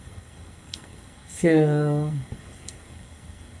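A few faint, sharp clicks as picture frames are handled and shifted against each other, over quiet room tone.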